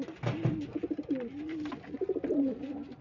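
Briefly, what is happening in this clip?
Several domestic pigeons cooing in a loft, their low warbling coos overlapping without a break.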